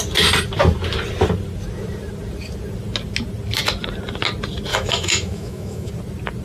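Clicks and knocks of a small plastic tripod head and its wooden camera plate being handled and turned in the hands. A loud knock comes about half a second in, with a couple more taps, then a scatter of sharp clicks between about three and five seconds in.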